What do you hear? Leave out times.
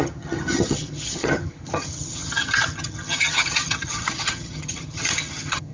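Small plastic and metal parts of a diecast model truck being handled and fitted together by gloved hands: scattered sharp clicks and taps, with stretches of soft rubbing and scraping.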